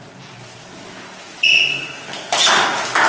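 A short table tennis rally: a sharp, ringing ping of the ball about one and a half seconds in, then three louder hits in quick succession near the end, each echoing in the hall.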